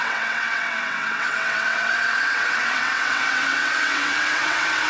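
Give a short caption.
Oval-track race car engine, close to the hood-mounted microphone, under racing load: its pitch sags through the turn.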